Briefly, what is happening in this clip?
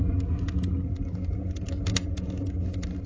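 Wood-fired rocket stove burning under a strong draft: a steady low rumble, the sound typical of rocket stoves, with scattered sharp crackles from the burning wood.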